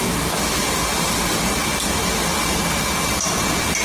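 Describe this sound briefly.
Food sizzling steadily in a frying pan, stirred with chopsticks, with three sharp clicks.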